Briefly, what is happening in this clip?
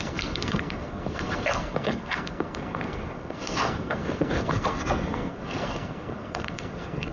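Metal foil tape crinkling and crackling as it is handled and pressed down by hand, in irregular bursts with sharp clicks.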